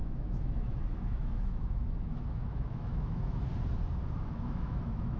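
Steady low rumble of engine and road noise heard from inside a moving car's cabin.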